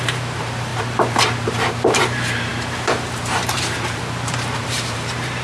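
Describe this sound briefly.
Putty knife scraping and tapping as thickened epoxy is spread onto the wooden scarf surfaces of a hull plank opening.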